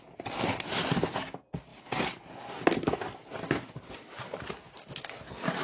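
Cardboard shipping box being opened by hand: the flaps are pulled apart and plastic wrapping crinkles as the contents are handled, in irregular rustles and scrapes.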